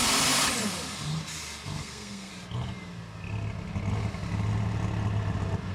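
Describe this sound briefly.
Super stock pulling tractor's engine at full throttle hauling the weighted sled, loud and steady.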